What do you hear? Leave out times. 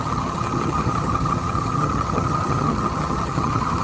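8.3-liter Cummins turbodiesel in a fire truck idling steadily and smoothly, heard close up in the engine bay, with a steady whine over the engine noise.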